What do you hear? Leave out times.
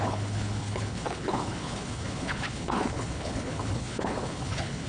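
Tennis ball struck back and forth in a rally.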